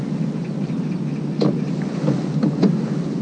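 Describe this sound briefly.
Steady low outdoor background noise.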